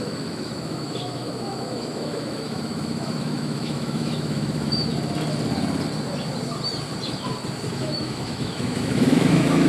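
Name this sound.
traffic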